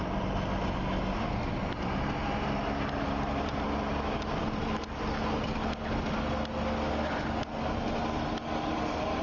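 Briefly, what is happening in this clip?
Volkswagen 15.190 truck's turbocharged Cummins diesel running loud through a straight open exhaust as the truck drives under load.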